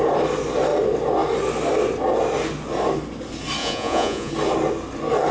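A wooden spoon scraping and rubbing round the bottom of a metal pot of cooking toffee, in repeated strokes at about two a second.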